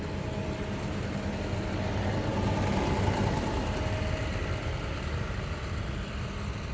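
Medium-duty flatbed tow truck's engine idling steadily, growing louder about two to three seconds in, then easing off again.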